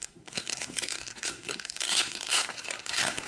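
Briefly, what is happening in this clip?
Foil trading-card pack wrapper being torn open and crinkled by hand.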